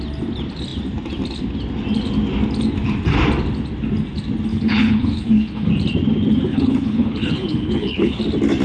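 LHB passenger coaches rolling slowly past on their bogies: a steady low rumble of wheels on rail, with a sharp knock about three seconds in. Faint high-pitched squeals sound now and then, most plainly near the end.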